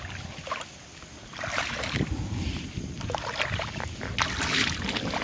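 Shallow water splashing and sloshing as a person wades barefoot through flooded grass, in irregular bursts that get louder from about one and a half seconds in.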